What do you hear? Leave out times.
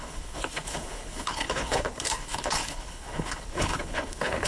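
Irregular clicks, taps and clatter of plastic and metal as an aftermarket single-DIN car stereo is worked loose from the dashboard: its detachable faceplate comes off and thin improvised tools are pushed into the release slots beside it.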